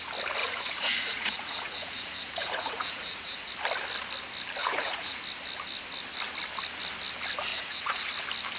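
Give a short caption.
Irregular wet splashing and swishing strokes, like water or wet mortar being worked by hand, over a steady high insect drone that pulses quickly.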